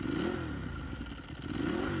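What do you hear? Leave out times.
A 2011 Ducati 1198S's 1198 cc L-twin engine idles with a steady, lumpy pulse through Termignoni Titan slip-on exhausts with the dB killers removed.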